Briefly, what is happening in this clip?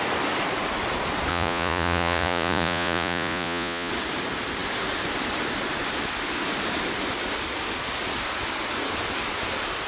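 Ocean surf breaking and washing over a rocky shoreline.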